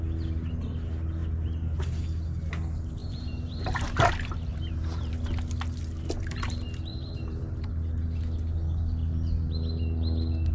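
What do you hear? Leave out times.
Boat engine idling with a steady low hum, while birds call in short high chirps.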